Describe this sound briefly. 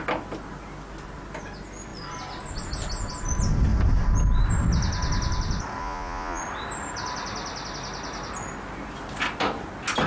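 Rear engine lid of a Renault 4CV being handled.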